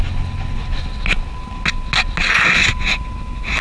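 A dog shifting on a rubber vehicle floor mat: scraping and scratching with several sharp clicks, and a longer rustling scrape about two and a half seconds in.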